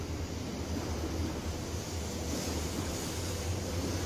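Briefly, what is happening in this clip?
Shinkansen train running along the platform.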